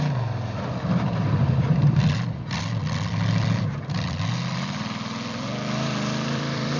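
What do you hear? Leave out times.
Mega truck's engine revving hard as it drives through a mud pit, its pitch climbing and falling again and again as the throttle is worked.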